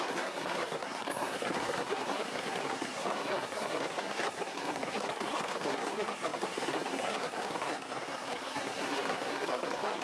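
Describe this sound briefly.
Steam-hauled passenger train running at speed, heard from an open carriage window: a steady rush of wheels on rails with wind on the microphone.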